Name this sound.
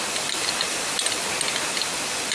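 model parts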